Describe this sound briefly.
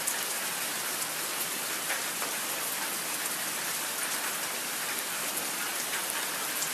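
Steady heavy rain: a dense, even hiss with many small sharp drop ticks scattered through it.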